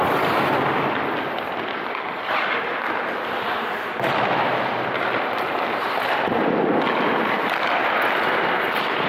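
Hockey goalie drill on ice: skate blades scraping and sharp knocks of pucks or sticks, echoing around the rink. About five knocks come at uneven intervals over a continuous scraping hiss.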